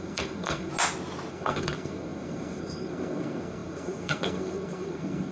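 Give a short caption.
Metal spoon clinking on stainless steel as crumble is scooped and sprinkled.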